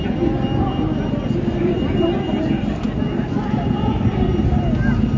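Busy city street ambience: passers-by talking over the steady noise of traffic, with a thin, steady high-pitched tone through most of it.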